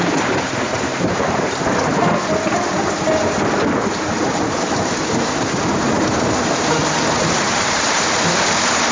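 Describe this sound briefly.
Heavy rain in a steady downpour, pouring down and streaming off a roof edge.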